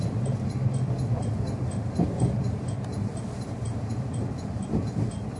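Inside a JR 103 series electric train car: a steady low hum with a faint, evenly repeating high ticking, and a few short knocks about two seconds in and again near the end.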